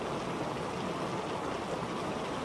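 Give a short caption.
Steady rainfall, an even hiss of rain with fine pattering drops that does not change.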